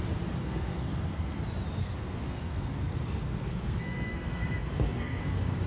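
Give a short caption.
Street traffic.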